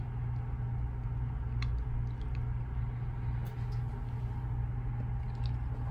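A steady low hum with a faint steady tone above it, a few faint light clicks in the middle, and a short breathy hiss near the end.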